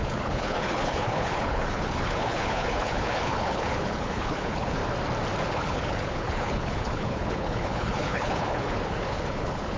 井峖海堤, Magong City - On the coast
Wave and tidal, On the coast
Zoom H6 + Rode NT4